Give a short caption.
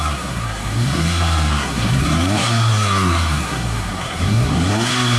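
Ford Mondeo ST's Cobra Sport stainless-steel performance exhaust, heard from behind the car: the engine is revved repeatedly at a standstill, rising and falling in pitch.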